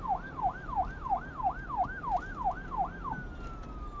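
Siren wailing in a fast yelp, about three rises and falls a second. A little past three seconds in it switches to one long, slowly falling tone, over a low steady rumble.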